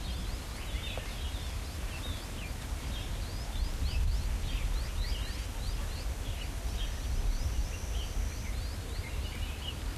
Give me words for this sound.
Stereo recording in a farm on iPhone SE with Zoom iQ5 and HandyRec. App.